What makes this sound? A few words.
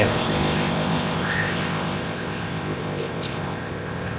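vehicle engine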